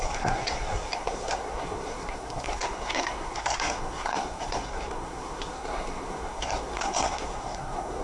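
Basset hound puppy crunching a hard treat: a string of quick, irregular crunches and clicks, busiest in the middle of the stretch.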